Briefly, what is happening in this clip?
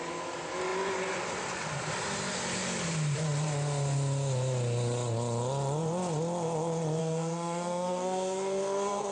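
A rally car's engine at high revs grows louder as the car approaches on the tarmac stage.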